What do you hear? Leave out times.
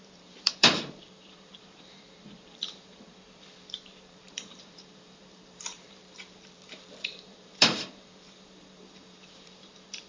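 Close-up sounds of a person eating: chewing with crisp crunching bites and small mouth clicks.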